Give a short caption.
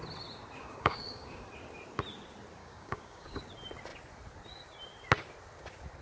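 Basketball bouncing on a hard outdoor court.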